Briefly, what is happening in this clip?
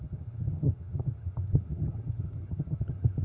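A pause in a man's amplified speech: faint, irregular low thumps and murmur, with a low hum under them.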